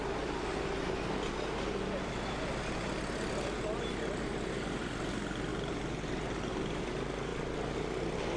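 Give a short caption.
Steady street traffic: cars and motor scooters running along the road, with indistinct voices mixed in.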